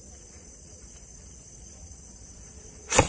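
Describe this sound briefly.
Crickets chirring steadily in the dark.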